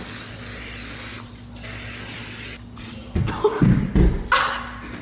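Pam cooking spray hissing from its aerosol can in two bursts of about a second each, with a short pause between, as a pan is greased. A few louder knocks and handling noises follow in the second half.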